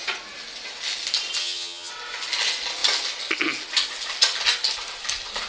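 Irregular clatter and clinks of cooking pots and kitchen utensils being handled, with sharp knocks scattered through.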